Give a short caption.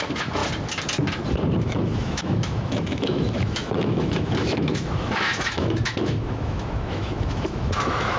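A vinyl soffit panel being slid and pushed into place overhead by hand. Irregular clicks and knocks of the plastic, with a few longer scraping stretches as it slides along the channel.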